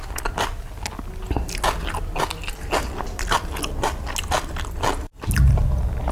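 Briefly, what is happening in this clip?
Close-miked eating of rice and curry by hand.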